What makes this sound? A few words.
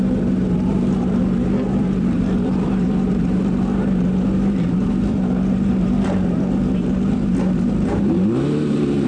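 motorcycle engine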